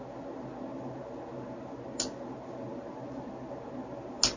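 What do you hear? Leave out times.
Small metal parts of a Volkswagen door lock barrel (the coil spring, paddle and barrel) clicking and tapping as they are handled and fitted together by hand.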